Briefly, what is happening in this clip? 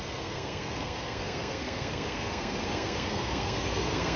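A waterfall's rapids: fast, foaming river water rushing over rock in a steady hiss, growing steadily louder as the water gets nearer.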